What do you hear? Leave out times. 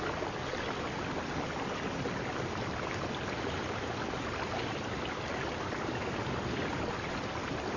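Steady faint hiss of even noise with no distinct events.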